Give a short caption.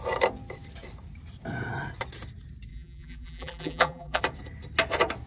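Clinks, scrapes and rattles of a hand working metal parts and wiring around a truck engine's NOx sensor connector. They come in two busy spells.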